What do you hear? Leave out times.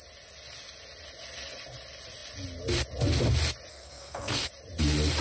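Floured Black Sea gobies frying in oil in a pan, a steady high sizzle.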